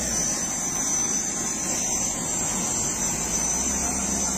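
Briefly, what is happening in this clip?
Airliner's turbine still running, a steady loud rushing noise with a high-pitched whine over a low hum, with faint voices underneath.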